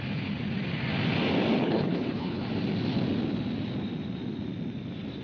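Jet airliner's turbofan engines running as it taxis: a steady rushing jet noise with a thin high whine on top. The noise swells to a peak about a second in, eases slowly, then cuts off abruptly near the end.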